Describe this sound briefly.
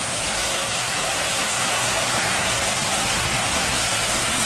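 High surf breaking and whitewater rushing over a rocky shore.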